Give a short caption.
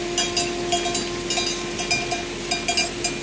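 Livestock bells clinking irregularly.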